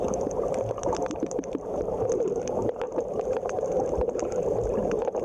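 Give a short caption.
Underwater ambience on a coral reef: a steady watery rush with a constant hum, scattered with many small clicks and crackles and an occasional low bump.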